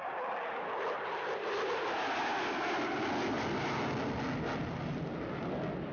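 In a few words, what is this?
jet aircraft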